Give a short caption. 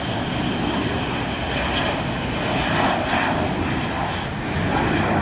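Twin Garrett TFE731 turbofans of a Learjet 35A at takeoff power during the takeoff roll: a thin high whine over a steady rushing jet noise.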